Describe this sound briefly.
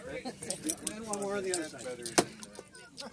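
Keys jangling.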